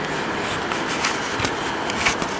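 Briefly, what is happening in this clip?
Small DC motor of a speed-control trainer running steadily, with its speed being trimmed by the reference-voltage knob. A faint low hum early on.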